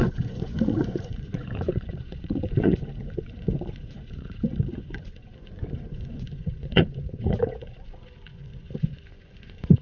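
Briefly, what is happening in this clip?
Underwater water noise picked up by the diving camera: irregular gurgling and bubbling bursts of water moving around the housing.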